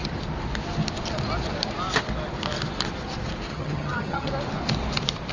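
Street-stall ambience: background voices and a steady low rumble, with scattered light crackles and rustles as a sheet of paper is handled at the grilled-corn cart.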